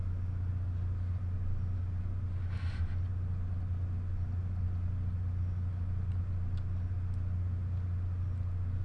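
A steady low electrical-sounding hum, with a brief rustle of hands taking hold of the cameras about two and a half seconds in and a few faint clicks near the end.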